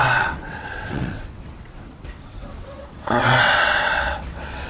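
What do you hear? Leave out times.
A person breathing hard close to the microphone.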